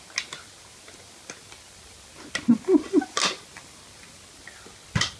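Standard poodle chewing a corduroy plush lobster toy: scattered soft clicks and mouthing sounds, with a few brief low squeaky sounds a little past the middle and a sharper click just after them.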